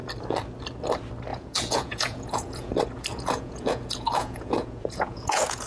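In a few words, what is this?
chewing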